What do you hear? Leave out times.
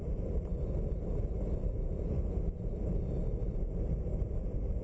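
Steady road and wind noise of a moving car, heard from inside the cab.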